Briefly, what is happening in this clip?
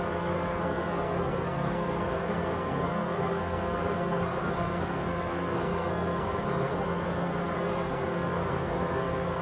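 Paint booth ventilation fan running: a steady mechanical drone with a constant hum.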